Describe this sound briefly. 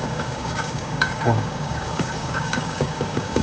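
Beaten egg sizzling in a rectangular tamagoyaki pan while chopsticks stir and scramble it, with scattered light clicks of the chopsticks against the pan over a steady low hum.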